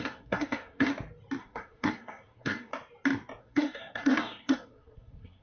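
Metal spoon stirring foaming milk in a steel tumbler, clinking against the sides about three to four times a second, and stopping about four and a half seconds in.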